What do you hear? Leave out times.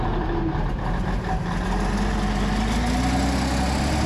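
Heavy diesel truck engine running, its speed rising and falling.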